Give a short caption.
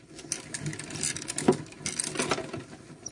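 Hand-cranked credit card shredder's cutters chewing through a plastic bank card.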